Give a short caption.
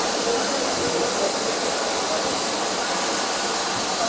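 Steady rushing hiss of a train hauled by a West Country class steam locomotive running along, heard from an open carriage window. It keeps an even level throughout with no distinct exhaust beats.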